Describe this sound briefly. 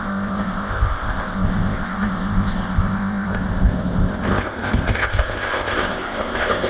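Mammotion Luba AWD 5000 robotic lawn mower running as it mows grass: a steady electric-motor hum over a soft noise of cutting and driving.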